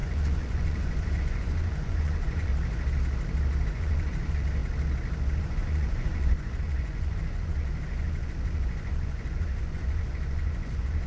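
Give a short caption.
Truck's diesel engine idling, heard from inside the cab: a steady, pulsing low hum.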